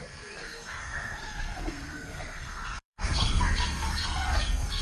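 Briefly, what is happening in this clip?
Outdoor birdsong.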